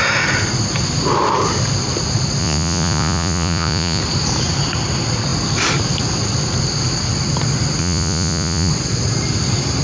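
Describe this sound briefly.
Steady chorus of insects, a constant high trilling, with a few faint scattered clicks and one louder low thump late on.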